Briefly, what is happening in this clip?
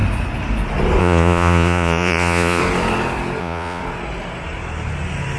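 City street traffic: cars driving past on the road.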